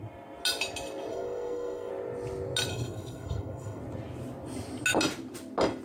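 A metal fork clinking against a ceramic plate a few times, then two louder knocks near the end as the plate is set down on a wooden table.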